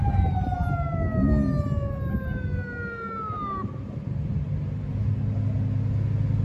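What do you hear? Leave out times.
Lamborghini Huracán V10 revved in about six quick blips, the pitch rising and dropping each time.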